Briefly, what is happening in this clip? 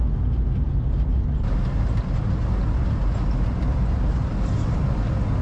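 Volkswagen Kombi van driving on the road: a steady, heavy rumble of engine and road noise.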